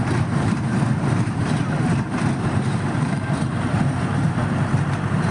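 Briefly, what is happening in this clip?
Children's dragon-shaped fairground train ride running along its raised steel track over a steady low mechanical hum.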